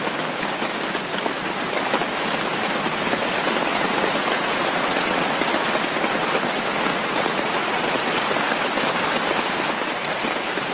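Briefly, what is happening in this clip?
Steady rain falling, an even hiss of many drops without a break.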